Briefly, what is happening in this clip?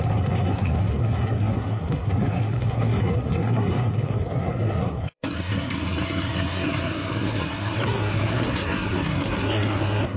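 Bus engine running steadily with road noise, heard from inside the moving bus: a constant low drone.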